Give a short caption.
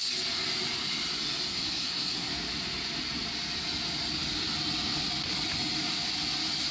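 A steady fan-like hum from a running kitchen appliance.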